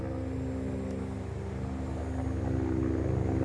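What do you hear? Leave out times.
Helicopter flying overhead: a steady rotor beat under a hum of engine tones.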